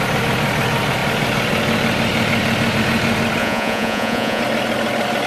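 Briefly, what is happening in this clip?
Diesel engine of a 40-ton Altec crane truck running steadily while the crane works.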